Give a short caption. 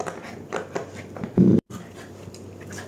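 Puppies playing and chewing on toys: frequent clicks and taps from teeth and claws on rubber and tile.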